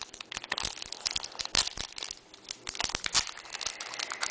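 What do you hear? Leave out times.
Foil trading-card pack wrappers being torn open and crinkled.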